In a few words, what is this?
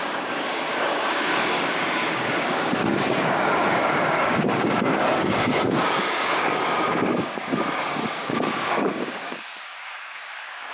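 jet airliner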